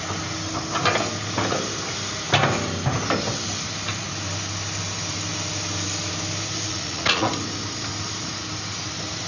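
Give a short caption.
Hydraulic excavator diesel engines running under working load. First a Hitachi Zaxis runs steadily with a couple of sharp metal clanks.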